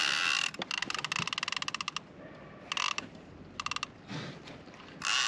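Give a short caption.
Fishing reel's drag buzzing and clicking in bursts as a big hooked fish pulls line off.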